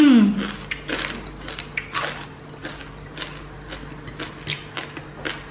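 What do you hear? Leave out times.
Close-up sounds of roast pork skin being bitten and chewed, a scatter of short wet clicks and crunches throughout.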